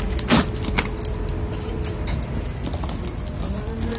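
Plastic courier mailer and paper invoice crinkling as they are handled: one loud crinkle about half a second in, then a few light clicks and soft rustles.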